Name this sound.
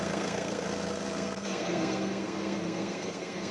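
scroll saw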